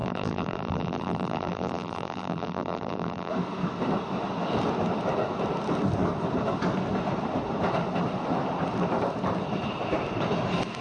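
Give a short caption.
Electric train running at speed through a tunnel, heard from inside the carriage: a steady loud rumble of wheels on rail with frequent clicks over the rail.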